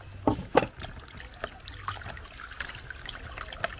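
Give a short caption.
Water running and splashing as a cooking pot is washed, with a few short knocks of the pot along the way.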